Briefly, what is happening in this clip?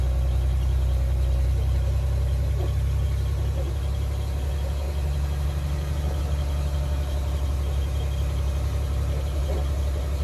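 Fire engine's diesel engine running while the truck drives along a dirt and gravel road, heard from inside the cab as a deep, steady drone.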